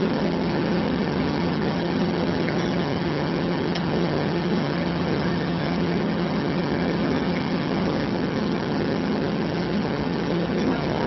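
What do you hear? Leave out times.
A steady low mechanical hum that does not change, with a few faint ticks.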